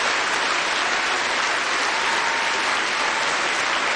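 Large audience applauding steadily, a dense sustained round of clapping.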